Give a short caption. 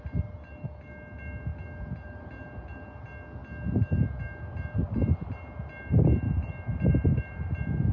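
Diesel freight train led by TasRail TR class locomotives approaching from a distance, its low rumble mixed with irregular gusts of wind buffeting the microphone. A steady high-pitched ringing tone sounds throughout.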